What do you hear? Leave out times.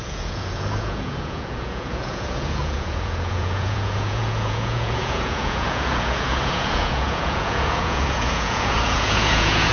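Sur Ron Light Bee electric dirt bike on the move.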